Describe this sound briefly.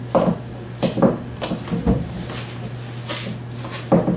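A wooden spoon knocking and scraping against a glass mixing bowl in irregular sharp clicks while butter and sugar are creamed by hand, over a low steady hum.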